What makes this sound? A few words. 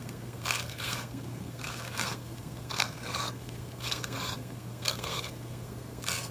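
marker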